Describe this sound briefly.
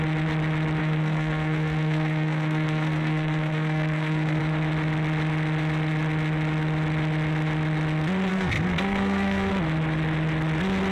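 Blade 350 QX3 quadcopter's motors and propellers humming loudly close to its onboard camera while it sits on the ground.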